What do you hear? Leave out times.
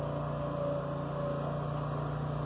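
Lawn mower engine powering a small homemade truck, running at a steady speed with an even hum and no revving.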